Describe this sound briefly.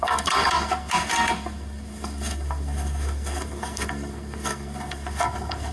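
Ratchet wrench clicking as it backs out a half-inch bolt on a small engine.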